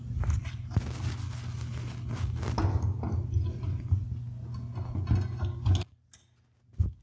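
Small clicks, taps and rustling of bicycle parts being handled in a workstand, with one sharp click about half a second in. The sound cuts off abruptly about five and a half seconds in, and two short clicks follow.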